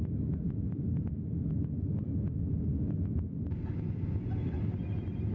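Airliner cabin noise in flight: a loud, steady low rumble of jet engines and rushing air. About three seconds in it turns hissier.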